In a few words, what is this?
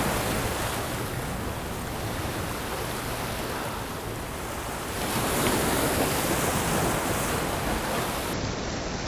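ocean waves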